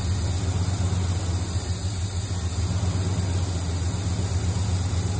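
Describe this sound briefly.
The freshly rebuilt V8 of a 1977 GMC Sierra runs at a steady idle, kept going on fuel squirted into the carburetor from a spray bottle because fuel may not yet be reaching it from the tank.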